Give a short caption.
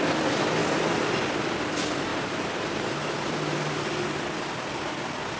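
Road traffic noise, a broad rumble and hiss that slowly fades away.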